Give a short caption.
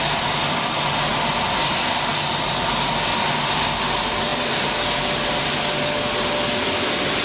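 Machinery of a dog food production line running steadily: an even mechanical noise with a constant motor and fan hum.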